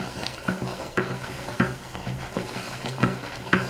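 Wooden spatula stirring and pressing thick pav bhaji in a kadhai: soft, irregular knocks of the spatula against the pan, two or three a second, with a faint low hum beneath.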